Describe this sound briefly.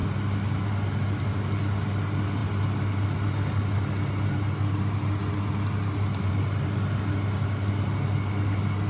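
Steady low hum with an even hiss underneath, unchanging throughout: the running background noise of a kitchen while the curry cooks on the gas stove.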